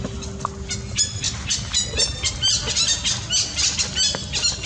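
A rapid series of short, high-pitched animal squeals, about two or three a second, starting about a second in.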